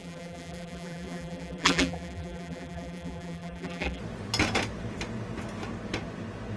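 A spatula knocking and scraping against a hammered stainless steel frying pan: a sharp clatter about one and a half seconds in, a cluster of knocks around the middle, then a few lighter taps, over a steady faint background noise.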